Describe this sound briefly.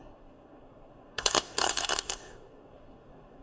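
MIG welder tack-welding thin car-body sheet steel to fill a gap.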